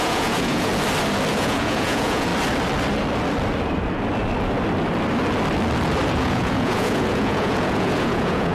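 Jet noise from an F-22 Raptor's twin Pratt & Whitney F119 afterburning turbofans during a flight demonstration: a loud, steady, rushing jet sound. The high hiss thins for a moment about halfway through, then returns.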